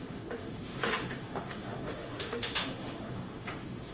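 Classroom room noise with a low steady hum and a few scattered light clicks and taps, the sharpest about two and a half seconds in.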